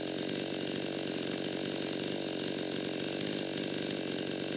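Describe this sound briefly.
Gas two-stroke chainsaw running at high revs while cutting through a small tree trunk.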